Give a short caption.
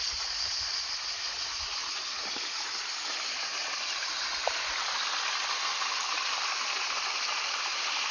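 Mountain stream spilling in small cascades over porphyry rock into pools, a steady rushing trickle. A high insect chirring runs over it.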